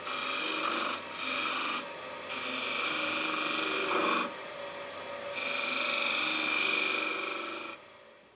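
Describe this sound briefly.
Wood lathe running with a steady hum.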